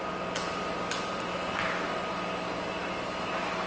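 A spoon stirring pasta salad in a glass bowl, giving a few light clicks of the spoon against the glass over a steady room hum.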